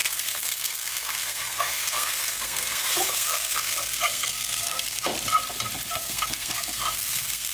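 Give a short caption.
Eggs frying in oil in a nonstick frying pan.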